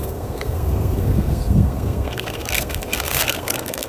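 Wind buffeting the microphone as a low rumble, joined about halfway through by a quick run of crackles and rustles.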